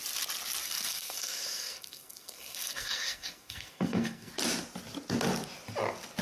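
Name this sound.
running water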